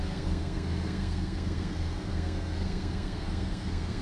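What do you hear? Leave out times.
Steady low drone of marine engines, mixed with wind and the rush of water from a fast boat's wake.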